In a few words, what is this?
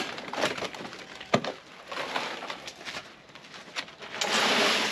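wheelbarrow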